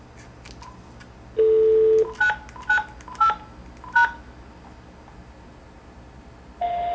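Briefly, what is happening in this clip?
Uniden cordless phone handset being dialled. A few soft key clicks come first.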